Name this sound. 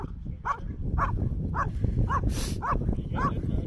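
dog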